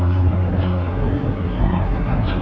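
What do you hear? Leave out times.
Steady low engine rumble from a harbour tug and cargo ship manoeuvring, swelling and easing slightly, with faint short bird chirps now and then.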